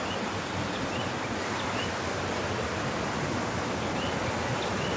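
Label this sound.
stream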